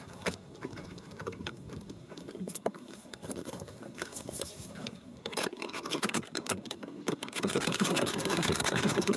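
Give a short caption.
Hand ratchet turning a 14 mm socket on a seatbelt mounting bolt, giving two long runs of rapid, even clicking.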